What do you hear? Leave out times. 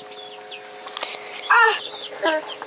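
Chickens clucking.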